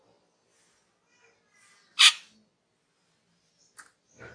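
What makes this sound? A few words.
starling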